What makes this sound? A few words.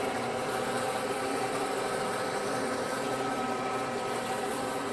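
electric winch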